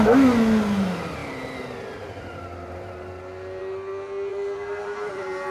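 Kawasaki Ninja ZX-25R's 250 cc inline-four engine given a quick throttle blip, the revs then falling away and settling into a quieter, steady engine note.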